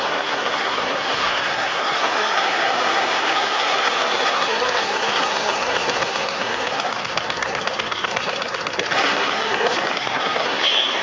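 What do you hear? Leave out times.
A tractor engine running steadily as it drives past.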